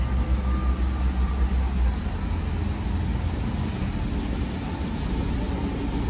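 Class 158 diesel multiple unit approaching at low speed: a steady low engine rumble.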